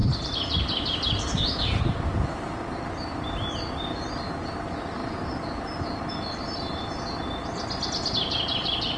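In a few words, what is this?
bird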